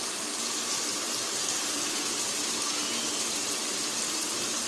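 Masala and oil sizzling steadily in a wok around raw mutton koftas, which are being fried in the gravy.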